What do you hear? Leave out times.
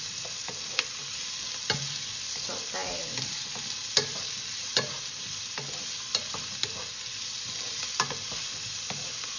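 Diced onion, garlic and ginger sizzling steadily in a non-stick frying pan while a wooden spatula stirs them, scraping and tapping against the pan.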